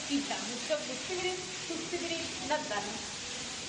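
Rainwater pouring off a roof in a heavy stream and splashing into a stone courtyard, a steady hiss, with a woman's voice over it.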